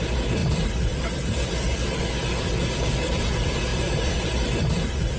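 Steady low rumble, with two soft thumps: one about half a second in, one near the end.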